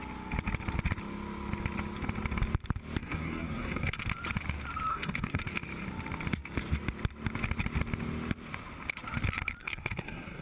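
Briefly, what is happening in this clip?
Go-kart engine heard from the driver's seat, its revs rising and falling again and again as the kart laps the track. Frequent short knocks and rattles run through it.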